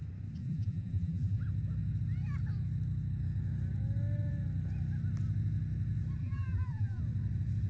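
Cattle mooing: one long, arching moo about halfway through and shorter falling calls near the end, over a steady low rumble.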